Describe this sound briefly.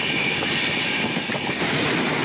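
Indian express passenger train running at speed, heard from inside the coach vestibule: a steady rumble and rush of wheels on rail with clickety-clack.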